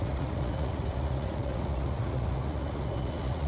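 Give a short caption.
Street ambience.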